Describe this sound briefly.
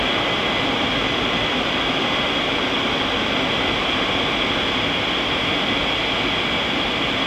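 Automatic car-wash drying blowers running with a steady rush of air, heard from inside the car as the dryer gantry passes over it.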